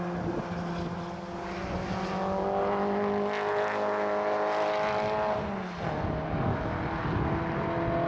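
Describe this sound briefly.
Historic race cars passing on the circuit one after another, engines revving up and dropping pitch at each gear change or new car.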